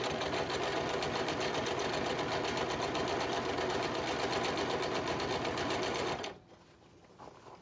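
Simplicity domestic sewing machine running at speed, stitching through layered fabric with a fast, even needle rhythm. It stops about six seconds in.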